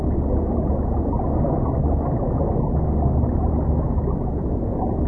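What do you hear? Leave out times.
Steady, muffled low rumble of water picked up by an underwater camera in its waterproof housing, with nothing above a dull hum and no distinct events.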